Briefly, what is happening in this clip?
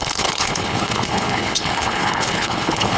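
A bag of concrete mix being handled and set down on a stack of plywood.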